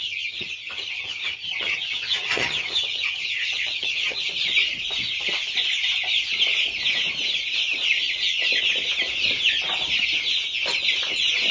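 A brooder full of four- to five-week-old chicks, meat birds and layers together, peeping continuously: a dense chorus of many overlapping high chirps.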